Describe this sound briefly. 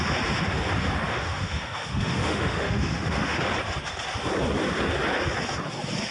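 Wind buffeting the microphone of a pole-mounted camera over the hiss of skis sliding and scraping through spring snow.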